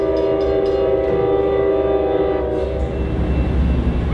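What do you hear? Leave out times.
Amtrak Silver Star's approaching diesel locomotive sounding its multi-tone air horn in four long blasts.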